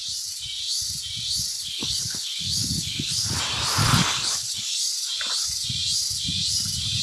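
Outdoor insect chorus, a high buzz pulsing about twice a second. Under it are low rumbles and thumps from the handheld microphone, with a brief louder rustle about four seconds in.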